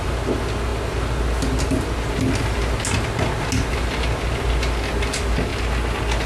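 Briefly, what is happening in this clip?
Scattered small clicks and taps as a hex driver turns the stock screw back into an air rifle's wooden stock.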